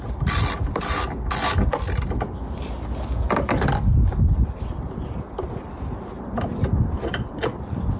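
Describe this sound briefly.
Ratchet wrench clicking as a bolt on the air filter box is loosened.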